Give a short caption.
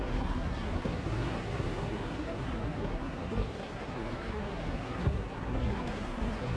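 Whitewater of the River Greta, running at 1.8 m on the gauge, rushing steadily and loudly close to the microphone, with some low buffeting from wind or water on it.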